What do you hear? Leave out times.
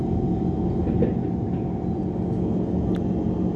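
Singapore MRT train heard from inside a moving car: steady running noise with a constant hum and whine.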